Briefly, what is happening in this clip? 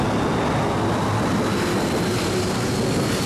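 Kobe Municipal Subway 6000-series electric train pulling out of a station, with a steady running rumble.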